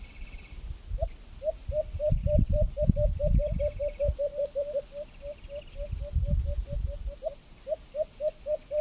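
An animal's short calls repeated rapidly, about five a second, with a brief break about three-quarters of the way through. Insects trill faintly behind it, and low rumbling bursts come and go.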